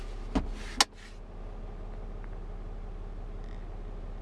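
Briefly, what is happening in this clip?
Steady low hum in a truck cab.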